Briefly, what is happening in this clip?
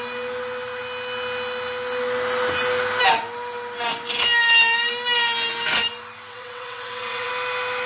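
Compact trim router running at a steady high whine as it cuts a groove into a chest freezer's top trim.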